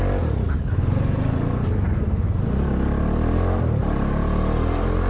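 Motorcycle engine running under way. Its pitch rises and falls a few times as the rider works the throttle and gears.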